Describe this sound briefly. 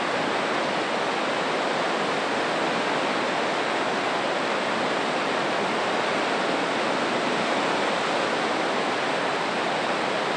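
Spokane Falls in heavy flow: a steady, loud rush of whitewater pouring over the falls and churning through the rapids below.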